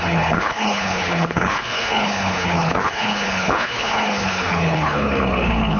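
Hot two-stroke motorcycle engine revved in a string of quick throttle blips, each rev falling away again. It settles back toward idle near the end.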